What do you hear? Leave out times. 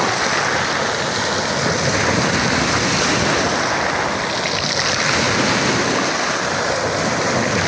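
Small sea waves breaking and washing up over a pebble beach.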